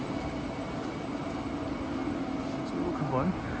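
KTX-Eum electric train running slowly alongside the platform: a steady sound with a few held tones, without sudden knocks.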